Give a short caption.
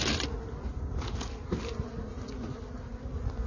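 Honeybees buzzing steadily over an open hive, with a metal hive tool scraping and knocking on the wooden frame top bars a few times.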